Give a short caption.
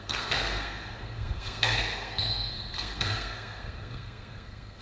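Squash rally in a court.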